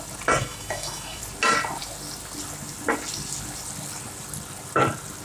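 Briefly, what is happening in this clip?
Wooden spatula stirring sliced marrow frying in a pot, over a faint steady sizzle.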